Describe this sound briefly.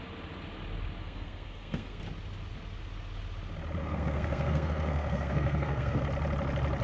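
A pickup truck's engine running a way off as it pulls a boat trailer up the ramp.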